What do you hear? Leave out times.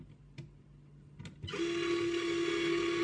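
Small electric RC winch motor, driven through a 1060 ESC. A few light handling clicks.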